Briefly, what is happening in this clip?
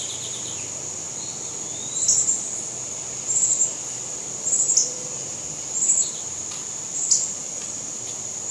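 Insects calling in chorus.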